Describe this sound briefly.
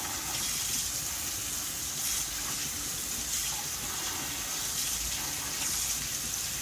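Steak and lamb chops sizzling on a grill: a steady hiss.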